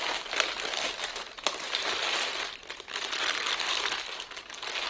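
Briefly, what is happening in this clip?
Clear plastic bag crinkling and rustling as it is pulled off a coffee grinder, going on and off with a few short pauses.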